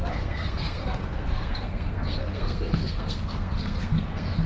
中正紀念公園, Taipei City - in the Park
in the Park, birds sound
Binaural recordings, Sony PCM D100 + Soundman OKM II